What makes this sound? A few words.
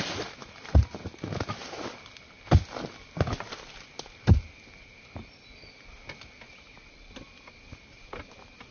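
chopping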